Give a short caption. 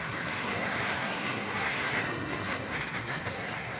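Diesel engines of heavily loaded trucks working up a steep incline, one after another. The sound swells as the trucks draw close and pass, with a fast pulsing from the engines at the loudest point.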